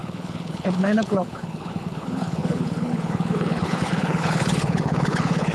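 A motorcycle engine running steadily, growing louder from about halfway through, after a couple of brief murmured words near the start.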